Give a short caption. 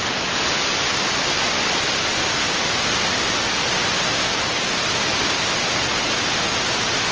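Steady static hiss from an SDR receiver in AM mode, tuned to an empty aircraft-band air traffic control channel between transmissions.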